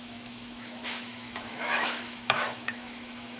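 Scrambled eggs sizzling in a nonstick frying pan while a plastic slotted spatula stirs and scrapes them around, with several uneven scraping strokes over a steady sizzle.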